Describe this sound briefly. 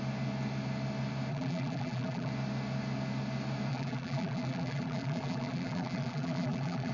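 New Holland CX6.80 combine harvester running steadily at working revs as it cuts wheat and unloads grain through its auger into a trailer alongside. A constant low hum with a steady whine above it.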